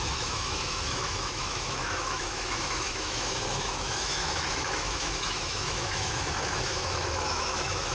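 Three FLY slot cars lapping a Scalextric track: a steady whir of their small electric motors and tyres running on the plastic track, with a few light ticks about four and a half seconds in.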